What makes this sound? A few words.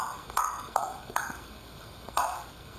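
parrot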